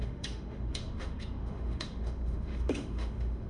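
Crisp fried puri being torn apart by hand: a string of irregular dry crackles and snaps.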